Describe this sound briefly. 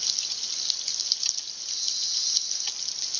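Underwater sound picked up by a camera swimming through a kelp forest: a steady high crackling hiss full of fine clicks.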